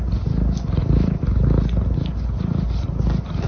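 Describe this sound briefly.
F1 Bengal cat (half Asian leopard cat) purring while her chin is scratched: a low, continuous purr that swells and fades in a steady rhythm.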